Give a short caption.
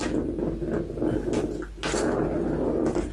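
Plastic ball rolling around a circular track toy as a cat bats it.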